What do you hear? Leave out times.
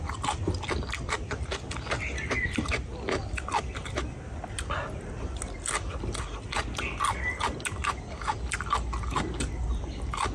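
A person chewing food close to the microphone with the mouth open: a steady run of quick, irregular wet smacks and clicks.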